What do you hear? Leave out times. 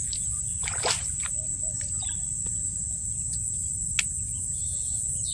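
Steady high-pitched insect chorus, a fine rapid trill, over a low outdoor rumble.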